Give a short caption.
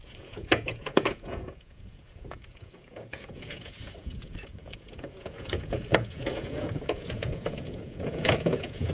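Handling noises in the cockpit of an SZD-51-1 Junior glider at rest on the ground: scattered clicks, knocks and rustling as the pilot moves about.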